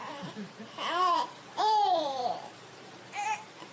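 Four-month-old baby's happy vocalizing: a few short high-pitched squeals, each rising and falling in pitch, with short pauses between them.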